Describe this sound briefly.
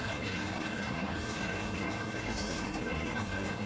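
Freight train passing close.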